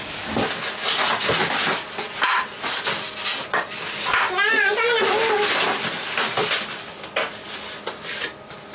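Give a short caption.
Handling noise from unboxing a microwave oven: irregular clinks, knocks and rustling as the oven, its parts and its packing are moved about.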